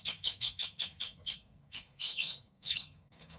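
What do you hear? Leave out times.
Lovebirds calling in fast runs of short, shrill chirps and chatter.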